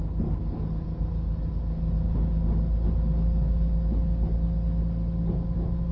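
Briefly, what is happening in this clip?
Class 172 Turbostar diesel multiple unit under way, heard from inside the carriage: its underfloor MTU diesel engine drones steadily over the rumble of the wheels on the track.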